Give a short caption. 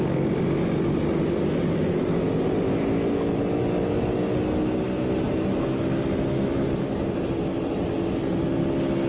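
Scooter engine running at road speed, heard from on board.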